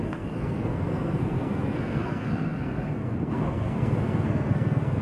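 Street traffic noise: motor scooter and motorbike engines running and passing in a steady rumble.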